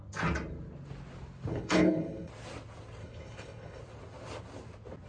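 A camping hammock being taken down and packed: a sharp knock about half a second in and a louder knock with a brief ring about two seconds in as it is unhooked from the pavilion beam, then fabric rustling with small ticks as it is stuffed into its sack, and one more knock near the end.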